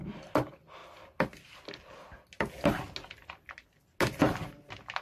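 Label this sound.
spatula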